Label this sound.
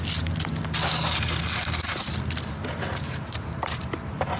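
footsteps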